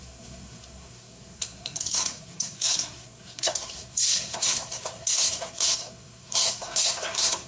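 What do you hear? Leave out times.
Ratchet wrench with a spark plug socket clicking as a spark plug is screwed back into a small engine.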